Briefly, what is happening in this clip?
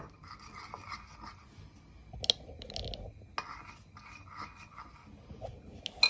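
Metal spoon stirring a thick sauce in a ceramic bowl, scraping and clinking against the bowl, with a few sharper clinks.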